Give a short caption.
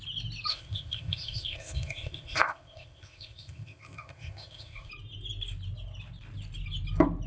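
Chickens: a continuous chorus of short, high peeping calls with clucking mixed in, and a few sharp knocks.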